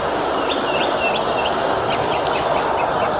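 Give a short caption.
Steady rushing background noise with small birds chirping again and again over it.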